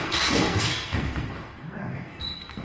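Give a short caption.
A fencing exchange with steel training swords.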